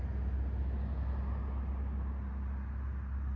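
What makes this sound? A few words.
bus engine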